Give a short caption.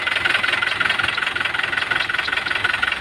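Isuzu 4BD1 four-cylinder diesel engine idling steadily with a fast, even diesel clatter. The owner checks it for blow-by at the oil filler and judges it a good engine, now warmed up.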